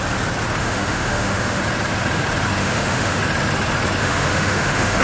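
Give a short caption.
1998 John Deere 6068TF 6.8 L turbocharged inline-six diesel on a test run: idling steadily.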